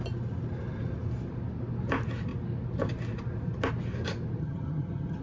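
Kitchen knife cutting raw shrimp on a plastic cutting board: four sharp knocks of the blade on the board about a second apart, from about two seconds in. A low steady hum runs underneath.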